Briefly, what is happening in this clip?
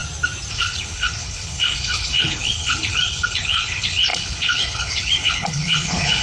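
Birds calling in the background, short chirping notes repeated over and over, with scattered sharp clicks and a steady low rumble underneath.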